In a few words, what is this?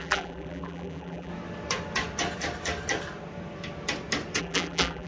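hammer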